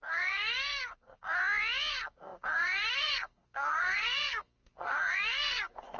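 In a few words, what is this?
animal call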